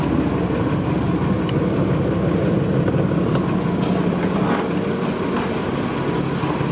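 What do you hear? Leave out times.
Twin Perkins diesel engines idling, a steady low drone heard from inside the boat's cabin.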